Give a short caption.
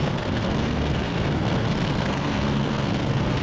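Torrential rain drumming on a car's roof and windscreen, heard from inside the cabin as a steady, dense hiss, with the car's engine humming low underneath.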